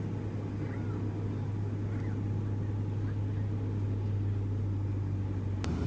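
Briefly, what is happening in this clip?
Cabin noise of a Bombardier Q400 turboprop: the steady low drone of its engines and propellers, heard from a seat beside the wing.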